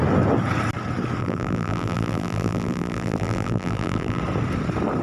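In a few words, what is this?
motorcycle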